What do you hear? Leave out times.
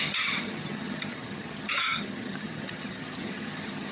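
Metal spoon and fork clinking against ceramic plates and bowls as food is served, a few sharp clinks.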